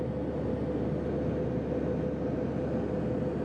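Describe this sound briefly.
Airbus A320 cabin noise in cruise.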